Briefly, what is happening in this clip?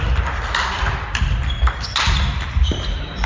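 Table tennis balls clicking off bats and tables in quick, irregular succession during rallies, each click with a short high ping, on this and neighbouring tables.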